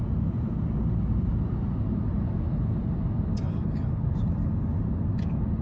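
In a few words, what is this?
car interior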